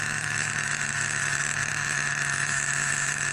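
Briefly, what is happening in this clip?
Hobao Hyper 30 Turbo nitro engine of an RC monster truck, revving in short uneven bursts.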